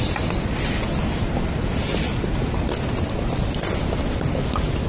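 Pack horses walking past over stone, a handful of irregular hoof knocks on rock.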